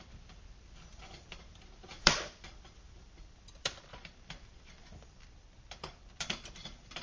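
Scattered sharp clicks and knocks from the flaming Vulcan Safety Chef camp stove as it is handled, with one loud metallic clank about two seconds in and a quick run of clicks near the end.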